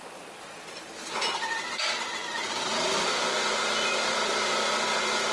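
A single sharp click about one and a half seconds in, then a steady mechanical hum like a motor running, coming in about two and a half seconds in.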